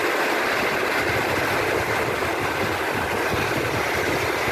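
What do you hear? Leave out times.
Small sea waves breaking and washing over the shallows in a steady wash.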